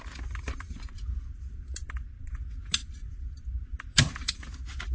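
Scattered small clicks and crinkles of gloved hands working at a plastic water pipe and its wrapping, with one sharper knock about four seconds in, over a low rumble.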